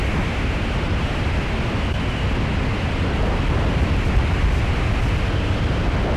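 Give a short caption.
Heavy wind buffeting on an action camera's built-in microphone at riding speed, with the 1997 Honda VFR750F motorcycle's V4 engine running underneath.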